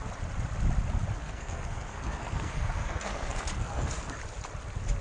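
Wind buffeting the microphone as a steady, uneven rumble, with a few faint clicks in the second half.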